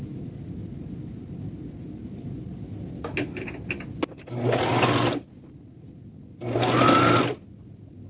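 A Brother electric sewing machine runs in two short bursts of about a second each, its motor whine rising as it speeds up, stitching a short seam to join the two ends of a cotton ruffle. Fabric is handled faintly before the first burst.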